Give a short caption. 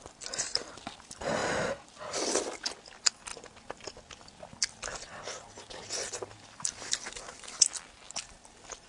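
Close-miked eating sounds of a person chewing a spicy self-heating hot pot.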